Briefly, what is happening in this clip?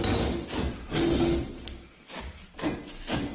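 A galvanised flat steel earthing strip is being bent against a concrete wall, using a ribbed steel bar as a lever. Irregular metallic clanks, knocks and scrapes.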